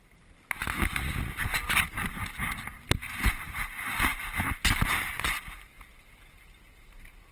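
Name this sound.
sailboat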